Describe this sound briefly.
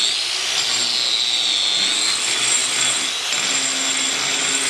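Small electric angle grinder with a 4–5 inch diamond cup wheel grinding cured polyurea crack filler flush with a concrete floor: a steady high motor whine over the scrape of the wheel.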